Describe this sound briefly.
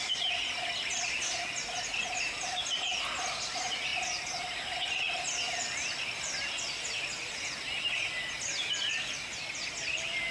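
Birds chirping and calling, many short overlapping notes throughout.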